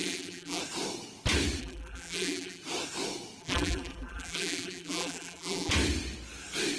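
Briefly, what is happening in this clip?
Drums beating in a steady repeating rhythm.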